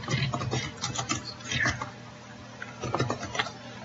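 Typing on a computer keyboard: a quick run of keystrokes in the first second and a half, a few more about two seconds in, then another short run about three seconds in.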